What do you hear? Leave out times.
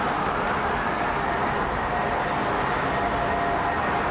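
Emergency vehicle siren wailing, slowly rising and falling in pitch over steady street traffic noise.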